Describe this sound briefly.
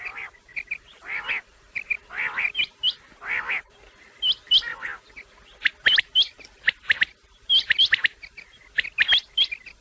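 Quail calling, male and female calls mixed: a long run of short chirping notes.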